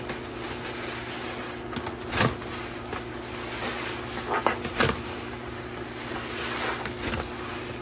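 Sudsy yellow sponge squeezed and squished by rubber-gloved hands, wet squelching with foam and liquid dripping into a plastic tub, with louder squelches about a third of the way in and again past halfway.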